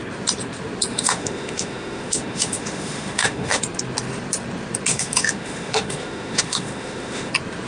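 Light, irregular clicks and ticks of fingers handling cardstock and pressing small foam adhesive dimensionals onto a die-cut paper piece.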